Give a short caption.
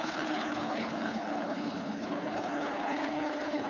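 A pack of NASCAR Late Model stock cars racing together, their V8 engines running at high revs in a loud, steady drone of several overlapping engine notes.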